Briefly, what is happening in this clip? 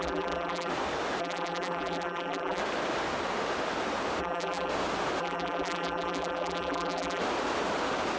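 Kermankoski river rapids, water rushing and foaming over the rocks in a steady roar.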